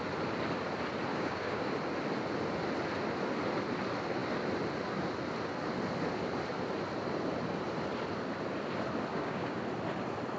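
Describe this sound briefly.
Water gushing out of a concrete culvert opening and churning into white water: a steady, loud rushing sound.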